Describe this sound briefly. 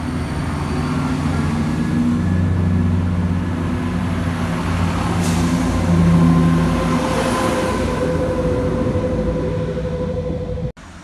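Class 170 Turbostar diesel multiple unit running in along the platform: a low, steady diesel engine drone that grows louder as it draws near, with several bursts of hissing air.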